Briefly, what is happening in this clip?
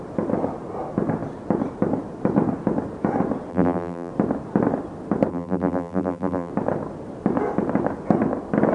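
Fireworks display.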